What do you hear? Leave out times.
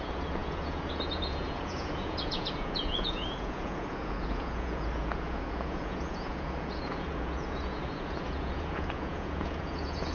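Small songbirds chirping and trilling in short repeated phrases over a steady outdoor background noise.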